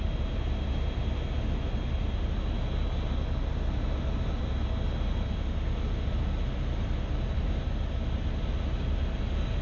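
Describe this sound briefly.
Helicopter in flight heard from inside the cabin: loud, steady rotor and engine noise with a deep rumble and a high steady whine.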